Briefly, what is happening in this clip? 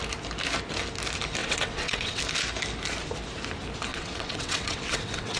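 Clear plastic parts bags from a brake rebuild kit crinkling and rustling as they are handled and sorted through, with many small, irregular light clicks.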